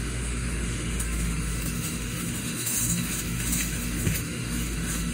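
Two-cycle gas pouring steadily from a plastic gas can's spout into a Lawn-Boy mower's plastic fuel tank.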